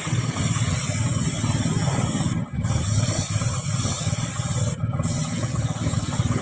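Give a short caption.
Gravity-feed paint spray gun spraying car paint.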